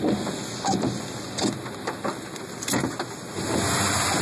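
Scattered taps of raindrops on a car's roof and glass, heard from inside the cabin. About three and a half seconds in, a steady hiss of rain and wet outdoor air rises as the side window is opened.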